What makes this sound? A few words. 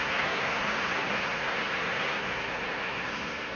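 audience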